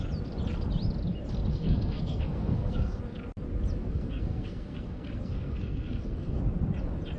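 Many small birds chirping, with a steady low rumble of wind on the microphone. The sound drops out briefly about three seconds in.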